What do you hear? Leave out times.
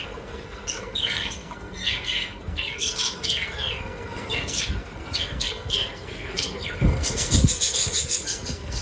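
A flock of budgerigars chattering with continuous short chirps and squawks.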